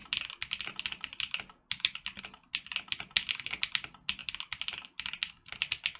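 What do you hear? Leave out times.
Typing on a Portico mechanical keyboard with lubed, filmed Durock Lavender switches and 65 g springs, without a silicone dampener in the case.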